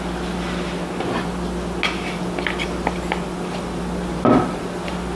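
Kitchen utensils clinking and tapping against a glass mixing bowl: a sharp click about two seconds in, a few light ticks after it, and a louder knock with a short ring about four and a half seconds in, over a steady low hum.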